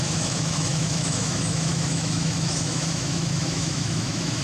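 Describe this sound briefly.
Steady low rumble of outdoor background noise that does not rise or fall, like distant traffic or engine hum, with no distinct events.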